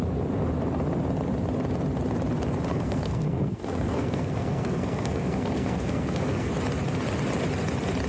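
Wind rushing over the camera microphone during a parachute canopy flight: a steady low rumble that drops briefly about three seconds in.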